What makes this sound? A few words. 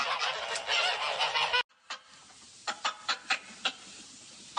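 cow and chickens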